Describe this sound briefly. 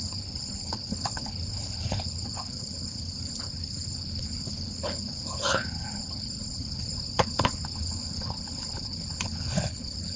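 Steady high-pitched insect chorus, with scattered small clicks and scrapes of a spoon against a steel pot and a plastic cup.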